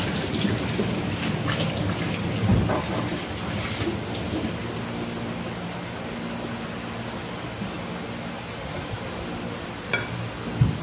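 A steady hissing rush, with two light knocks near the end.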